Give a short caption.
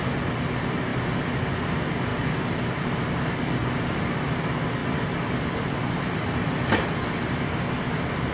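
Steady low background hum, with a few light clicks and clinks of a small knife against a ceramic bowl as tomato seeds and pulp are scraped out of the wedges.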